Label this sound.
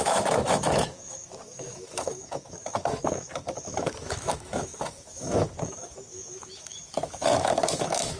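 hacksaw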